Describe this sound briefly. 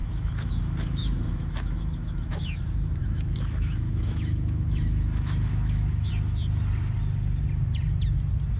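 Scissors snipping through plastic snake netting.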